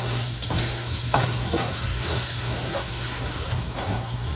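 Tomato-based jollof sauce frying faintly in a pan as a wooden spoon stirs it, with soft scrapes of the spoon against the pan every second or so.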